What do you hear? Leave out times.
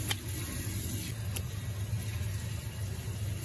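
Tap water running hard into a stainless steel sink while hands rinse and turn diced raw beef cubes under the stream. It starts suddenly and holds steady.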